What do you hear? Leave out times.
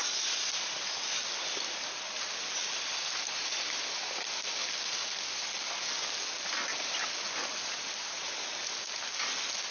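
Turkey cutlets sizzling on a small grill grate over a wood fire, with scattered crackles and clicks from the fire and the metal tongs.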